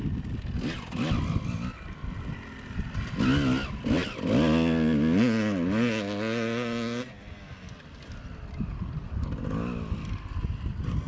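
Motocross bike engine revving up and down in quick surges as it is ridden along the dirt track. It is loudest from about three to six and a half seconds in, then drops away suddenly and carries on faint.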